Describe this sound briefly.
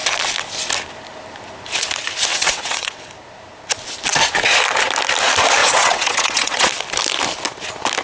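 Crinkling and rustling of an instant noodle bowl's plastic film wrap, peeled lid and sachets handled by hands in plastic gloves. It comes in stop-start bursts.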